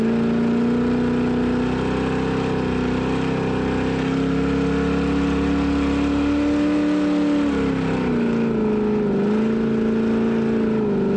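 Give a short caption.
Racing jet boat's engine, heard on board: it runs low and steady.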